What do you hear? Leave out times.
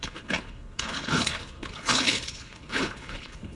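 Irregular scraping and rubbing strokes with light metal clinks: tire irons working a 16.9-30 tractor tire's rubber bead against the steel rim.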